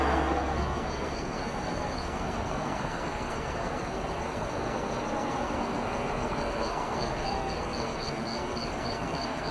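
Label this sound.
ambience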